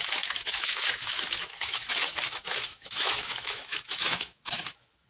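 Foil wrapper of a Pokémon TCG booster pack crinkling and tearing as it is ripped open by hand and the cards are slid out. The crackling is irregular and stops about four and a half seconds in.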